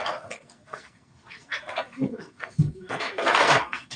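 Packaging and items being handled, with scattered short rustles and a louder rustling burst near the end. Two brief, low voice-like sounds come in the middle.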